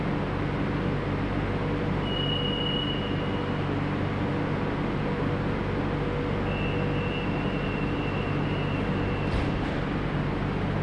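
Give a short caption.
A Madrid Metro train running: a steady, unbroken running noise.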